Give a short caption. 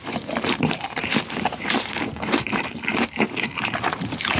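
Close-miked chewing of a seasoned fried chicken drumstick's meat, pulled off the bone in one bite, with many short crunches of the crispy fried coating and wet mouth sounds.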